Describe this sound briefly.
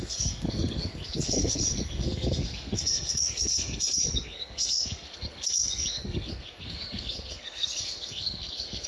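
Small songbirds chirping and singing continuously.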